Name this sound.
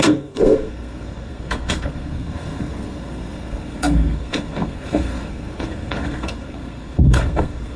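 door and footsteps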